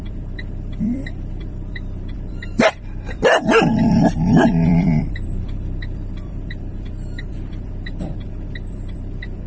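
A dog yelps and whines: one sharp cry about three seconds in, then a run of high, wavering cries lasting about two seconds. Under it run a steady low engine hum and light, regular ticking.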